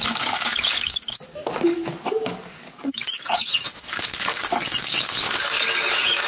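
Plastic packaging crinkling and rustling as it is handled and opened, in two stretches with a short lull between, the second longer.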